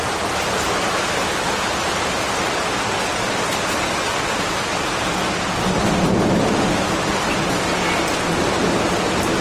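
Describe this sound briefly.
Steady rain falling on a surface.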